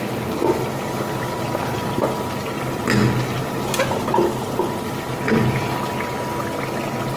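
Steel spoon clinking and scraping against an aluminium pressure cooker as potato chunks are turned into the masala, about seven irregular clinks, over a steady low bubbling of the simmering masala.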